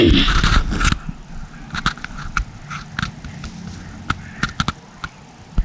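Camera handling noise: a loud rustle for about the first second as the camera moves in, then scattered faint clicks and crackles.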